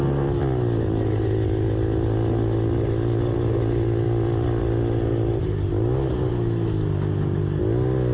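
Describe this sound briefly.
Race ATV's engine at full racing effort, heard close up from on board.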